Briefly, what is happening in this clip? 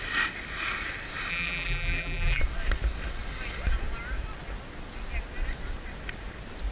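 Skis sliding slowly over packed snow, with wind rumbling on the microphone and faint voices of people nearby.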